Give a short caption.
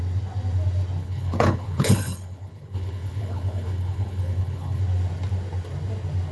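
A metal spoon clinks against a small metal pot of broth on a gas stove a handful of times as the broth is scooped for tasting.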